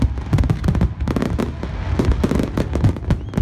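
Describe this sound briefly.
Fireworks display.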